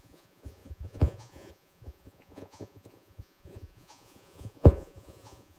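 Hand embroidery: a needle pushed through taut fabric and six-strand embroidery thread drawn through after it, soft scratching and light ticks, with two sharper taps, one about a second in and a louder one about four and a half seconds in.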